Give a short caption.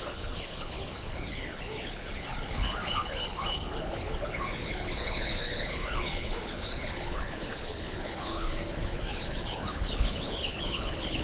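Woodland bird chorus: several songbirds singing and chirping over one another throughout, over a steady low background rumble.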